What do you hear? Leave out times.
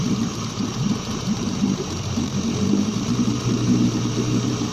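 Two-stroke twin-cylinder engine of a 1977 Suzuki DT9.9 outboard, pull-started: a few short bursts.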